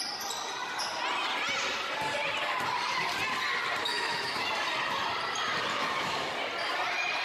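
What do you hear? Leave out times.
Basketball being dribbled on a gym's hardwood floor amid the continuous chatter and calls of players and spectators, echoing in the large hall.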